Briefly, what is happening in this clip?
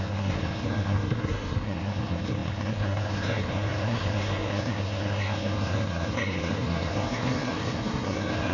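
Amtrak passenger train passing close by at speed.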